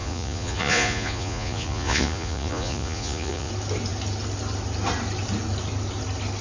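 Kitchen tap running steadily onto raw chicken pieces being rinsed and rubbed by hand in the sink. Two brief louder sounds come about half a second in and two seconds in, over a steady low hum.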